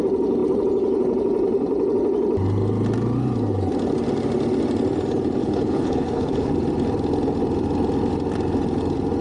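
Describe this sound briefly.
Motorcycle on the move, its engine and steady rush of wind on the microphone.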